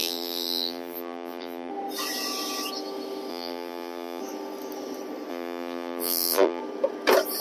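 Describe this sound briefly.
Kioti DK6010 tractor's diesel engine running steadily while its backhoe works a birch stump.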